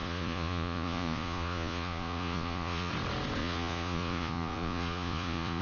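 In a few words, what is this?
engine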